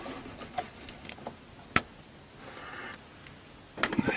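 Small clicks and taps of hands handling little parts at a car's distributor, with one sharp click about two seconds in and a louder clatter of several clicks near the end.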